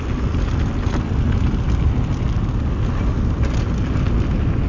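Steady wind rush over the microphone and low rumble while riding a mountain bike, with a couple of faint clicks or rattles.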